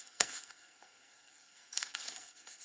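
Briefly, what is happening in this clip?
A bone folder rubbed over kraft cardstock in short scraping strokes, pressing down a freshly glued hinge strip.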